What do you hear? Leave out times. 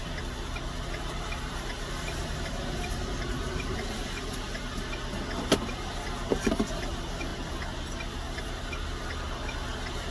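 Steady low hum of a truck engine running, heard inside the cab.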